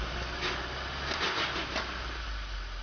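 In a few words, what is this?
SUV engine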